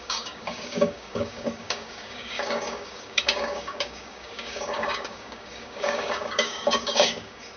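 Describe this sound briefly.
A steel serving spoon scraping and clinking against a steel bowl as boiled black chickpeas are spooned and tipped into a steel mixer-grinder jar, in a series of short scrapes and knocks.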